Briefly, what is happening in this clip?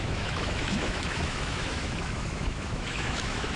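Wind buffeting the microphone with a steady low rumble, over small sea waves lapping and washing, which hiss up in surges several times.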